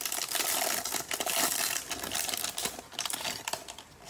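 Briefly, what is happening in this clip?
Clear plastic wrapper of a trading-card pack crinkling and crackling as gloved hands peel it open and slide the stack of cards out.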